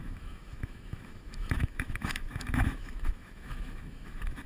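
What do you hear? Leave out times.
Wind rumbling on a GoPro microphone, with scattered scrapes and knocks of footsteps and handholds on rock and dry grass as the wearer climbs.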